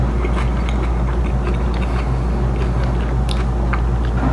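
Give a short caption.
A person chewing a mouthful of jalapeño popper, with scattered small mouth clicks, over a steady low hum.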